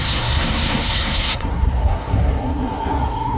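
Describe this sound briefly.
Handheld airbrush spraying paint in a steady hiss, over the steady whine of its small rechargeable compressor.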